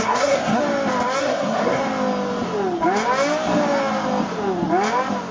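Lexus LFA's naturally aspirated V10 revved hard while the car stands still: three quick stabs of the throttle, near the start, about three seconds in and about five seconds in, each sending the revs shooting up and then sinking slowly, falling back toward idle near the end.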